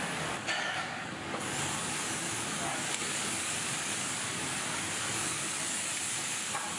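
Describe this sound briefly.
Chilies and pickled vegetables sizzling in hot oil in a large wok as they are stirred with a metal ladle.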